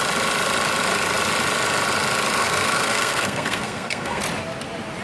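Industrial programmable pattern sewing machine running at speed, stitching a patch label held in its clamp frame: a dense, steady whirr with a high whine. It stops about three and a half seconds in, followed by a few light clicks.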